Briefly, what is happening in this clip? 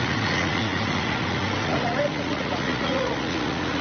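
Backhoe loader's diesel engine running steadily.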